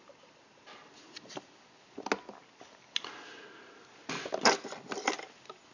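Light handling noise from fly-tying tools at the vise: scattered small clicks and metallic taps, with a quick cluster of sharper clicks about four to five seconds in.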